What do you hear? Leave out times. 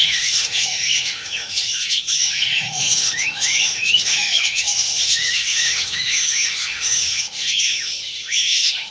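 A flock of budgerigars chattering together: a steady, dense stream of quick, high chirps and warbles, many birds calling over one another.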